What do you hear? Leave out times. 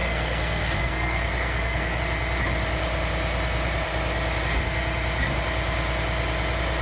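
Skip-loader truck's diesel engine running steadily at idle while it drives the hydraulic arms, with a constant high whine over the low engine rumble.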